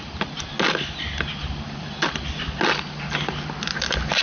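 Handling a plastic-bagged TIG torch accessory kit: the plastic crinkles and the torch cups and parts inside click against each other in a few sharp, irregular ticks.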